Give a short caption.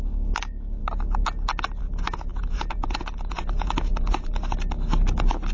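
Steady low hum of a vehicle's engine heard inside the cab.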